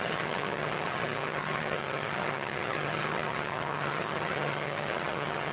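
Commercial flight-type dish machine and its conveyor running: a steady, loud mix of machine noise with a constant low hum.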